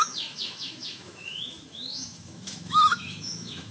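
Short, high-pitched animal calls: a wavering squeal near the start and again about three seconds in, with a quick run of falling chirps and a couple of rising whistles between.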